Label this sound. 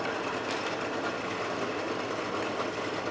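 bench grinder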